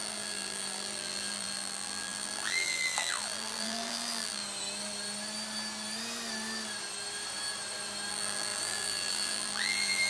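A JJRC Dusk micro RC helicopter's electric rotor motors whining steadily. The whine jumps sharply higher about two and a half seconds in and drops back half a second later, then jumps up again about nine and a half seconds in and holds there.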